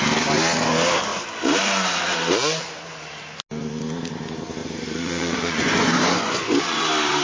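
Dirt bike engine running close by and being revved, its pitch rising sharply about four times. The sound breaks off for an instant a little under halfway through.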